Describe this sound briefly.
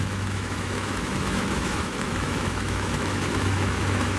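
Rolls-Royce Trent 700 turbofans of an Airbus A330-200F freighter running at taxi power.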